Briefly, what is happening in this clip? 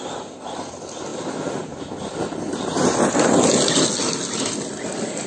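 Losi Tenacity truggy, an electric radio-controlled car, driving on loose gravel, its tyres crunching and throwing stones.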